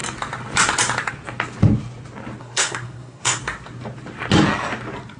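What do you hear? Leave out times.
Hair straightener and its cord being handled: a string of irregular clicks and knocks, about eight sharp ones, over a faint steady low hum.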